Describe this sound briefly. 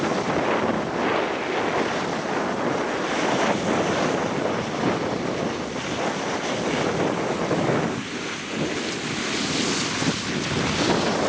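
Steady rushing wind noise on the microphone of a camera moving fast down a snowy slope, mixed with the hiss of sliding over the snow.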